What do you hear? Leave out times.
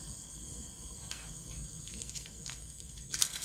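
A metal utensil clinks against a stainless steel pot as instant noodles are stirred in boiling water.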